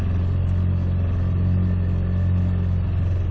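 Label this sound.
outboard motor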